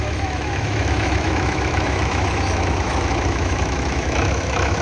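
Belarus tractor's diesel engine running steadily, a little louder after about a second.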